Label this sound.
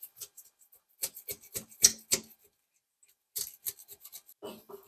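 fish scaling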